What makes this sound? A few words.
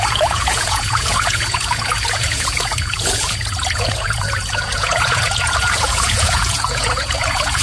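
rooster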